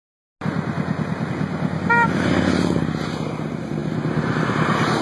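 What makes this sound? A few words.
motorcycle horn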